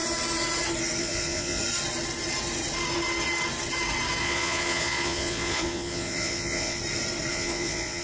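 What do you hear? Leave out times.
Bandsaw running and cutting small blocks of soft wood: a steady motor hum under the hiss of the blade, which swells and fades as each block is fed through.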